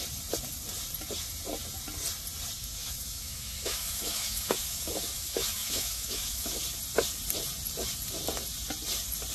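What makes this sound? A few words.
frying onions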